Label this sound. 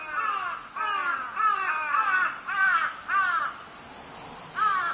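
crow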